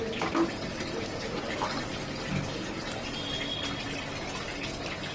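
Steady rushing noise of running water, with a few light knocks.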